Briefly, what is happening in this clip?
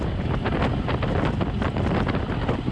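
Inside the cab of a 1929 Ford Model A pickup on the move: its four-cylinder engine and drivetrain run in a steady low rumble under heavy wind noise from the drafty cab, with frequent small rattles and clicks throughout.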